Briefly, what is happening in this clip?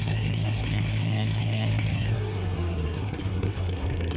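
Oliver 66 tractor's four-cylinder engine running steadily at high throttle.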